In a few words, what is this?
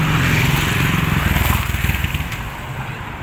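motorcycle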